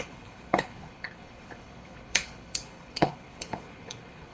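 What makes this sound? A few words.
spoon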